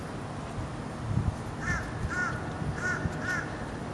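A bird calls four times in two quick pairs during the second half, each call a short arched note, like a crow cawing. There are low thumps a little over a second in.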